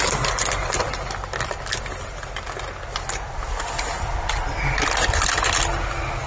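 Walnut kernels crumbled between the fingers and dropped onto a glass baking dish: scattered light crackles and clicks, thicker about four and a half seconds in, with a sharp click near the end.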